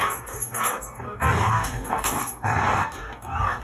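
Dogs growling in a playful tug-of-war over a ring toy, in about three short bursts.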